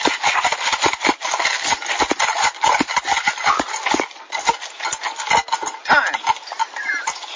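Puppy eating dry kibble from a stainless steel bowl: a rapid, continuous clatter of kibble and the metal bowl. It cuts off suddenly near the end.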